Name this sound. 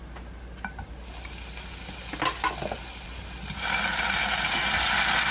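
frying pan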